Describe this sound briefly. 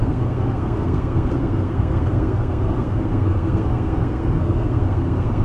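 Steady room tone: a constant low hum with hiss, like a fan or air handling, with a few faint computer mouse clicks as part balloons are placed on a CAD drawing.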